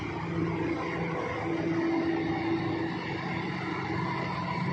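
Diesel engine of heavy tracked earthmoving machinery running steadily at an even pitch.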